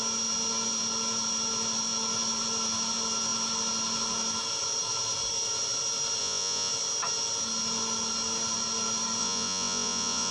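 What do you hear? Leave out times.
Mini vertical machining centre milling 6061 aluminium under coolant spray: a steady high-pitched spindle whine with cutting noise.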